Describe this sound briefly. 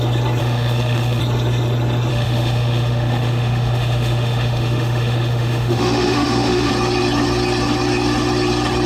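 LG Mega Capacity top-load washing machine filling with water on its bulky/bedding cycle, over a steady low hum.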